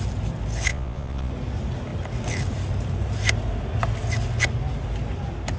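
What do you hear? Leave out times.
Wire battery terminal brush scraping and twisting on a battery cable connector to clean it to bare metal. There are several short, sharp scratchy strokes over a steady low hum.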